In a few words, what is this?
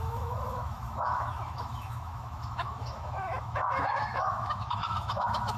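animal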